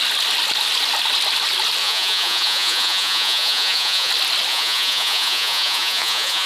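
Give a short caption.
Water gushing up in jets through the holes of a manhole cover and splashing into standing water.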